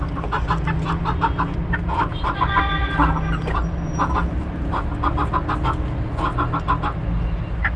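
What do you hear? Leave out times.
A flock of domestic chickens clucking.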